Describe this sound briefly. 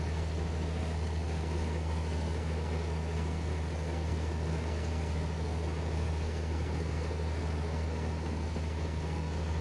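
Sawmill machinery running steadily, with a loud, unchanging low hum.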